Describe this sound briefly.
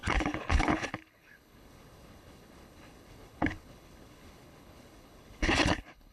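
Loud knocks and scrapes on an action camera's housing as the camera is jostled and handled.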